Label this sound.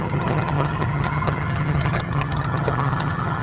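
footsteps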